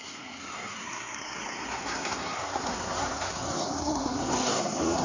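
Argo eight-wheel amphibious ATV engine running as it drives through deep snow, getting louder as it approaches, its note rising a little about three and a half seconds in.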